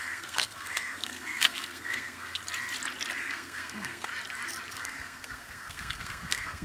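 Waterfowl calling in a steady series, about two calls a second, with scattered sharp clicks.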